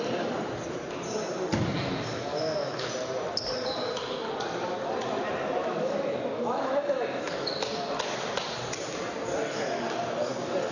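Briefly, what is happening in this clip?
Table tennis balls clicking on bats and tables at several tables at once, in irregular light ticks, over a steady murmur of voices in a large hall.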